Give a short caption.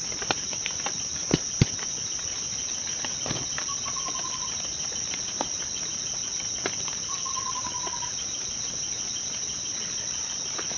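Tropical forest ambience: a steady high-pitched drone of insects.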